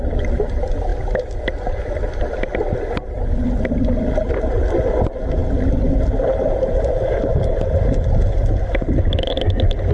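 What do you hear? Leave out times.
Underwater sound picked up by a submerged camera: a steady, muffled rumble and gurgle of seawater, with scattered sharp clicks and taps.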